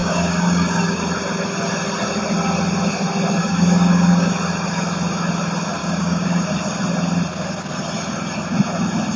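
Lamborghini Aventador's V12 engine running at low revs as the car creeps away, a steady low drone that swells about four seconds in and drops back a little past halfway.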